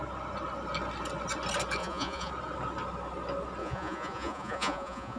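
Caterpillar hydraulic excavator's diesel engine running steadily with a high whine as the boom swings and the bucket lowers into the pit. A cluster of clanks and rattles comes from about a half to two seconds in, and a single sharp clank near the end.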